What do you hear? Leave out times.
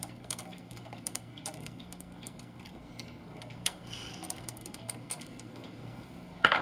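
Small plastic clicks and ticks from hands fitting the ink-supply hoses into the clips of an Epson L120 printer and turning a screw with a screwdriver.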